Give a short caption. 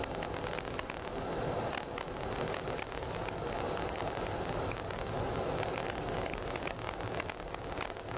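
Car driving slowly on a snow-covered road, heard from inside the cabin: steady engine and tyre noise under an unchanging high-pitched whine, with small ticks here and there.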